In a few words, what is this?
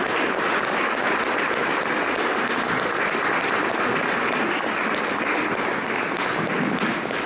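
audience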